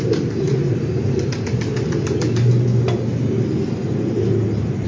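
Domestic pigeons cooing steadily, with a scatter of light clicks in the first few seconds.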